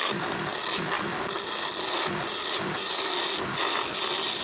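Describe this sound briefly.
Chisel cutting a wooden table-leg blank spinning on a simple wood lathe: a continuous rough scraping of steel on wood over the lathe's motor, with many brief breaks as the tool lifts off the wood.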